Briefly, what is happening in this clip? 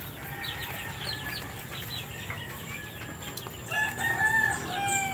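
Native chickens clucking and calling.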